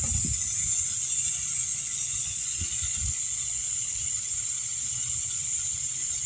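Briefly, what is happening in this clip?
Air hissing steadily out of a 19-inch tire as it is deflated.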